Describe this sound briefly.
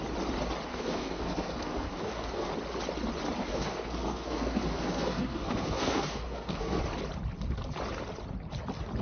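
Water rushing and splashing along the pram bow of a small SCAMP sailboat under way, with wind buffeting the microphone as a low rumble.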